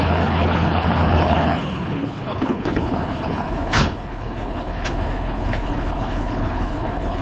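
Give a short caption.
A John Deere tractor engine running steadily while it drives.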